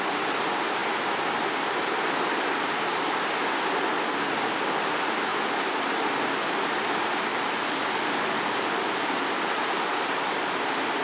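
A steady, even rushing hiss with no clicks or other events standing out.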